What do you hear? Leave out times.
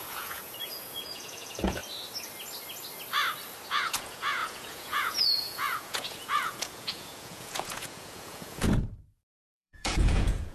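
Volkswagen Golf hatchback driving slowly up a gravel driveway, engine running and tyres crunching; it swells.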